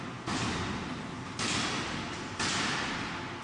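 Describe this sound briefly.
15-ton bridge-type free forging hammer striking a red-hot billet.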